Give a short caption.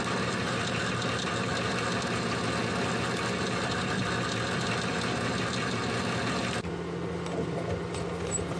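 Small metal lathe running with a steady motor hum while a tailstock-held drill bores into spinning brass hex stock.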